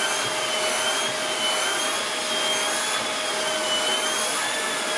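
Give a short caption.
Shark Rotator Professional Lift-Away vacuum running with its pet power brush working a carpet: a steady rush of suction with a high whine that wavers up and down in pitch.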